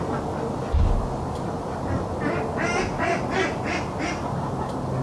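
Ducks quacking faintly, a run of about half a dozen quacks in the second half, with a soft low thump a little under a second in.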